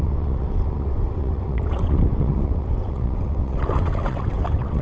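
A hooked speckled trout splashing and thrashing at the water's surface as it is reeled in, starting about three and a half seconds in, over a steady low rumble.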